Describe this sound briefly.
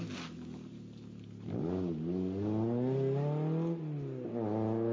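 Rally car engine revving hard as the car recovers from a slide into the verge.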